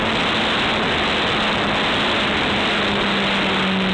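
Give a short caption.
Wind noise over the onboard microphone of a radio-controlled model plane.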